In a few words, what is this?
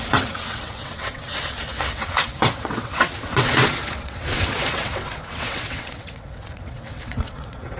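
plastic wrap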